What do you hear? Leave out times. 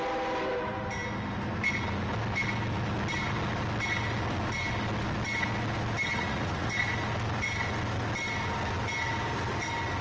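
Union Pacific freight train passing close by.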